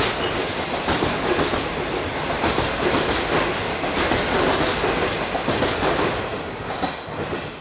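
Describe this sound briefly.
Passenger coaches of a non-stop train running through the station at speed: a loud rush of wheel and rail noise with repeated clickety-clack as the wheels cross rail joints.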